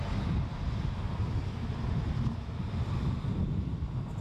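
Wind buffeting the microphone, the loudest thing throughout, over the running noise of an electric passenger train rolling by on a mountainside line and fading away as its last car passes.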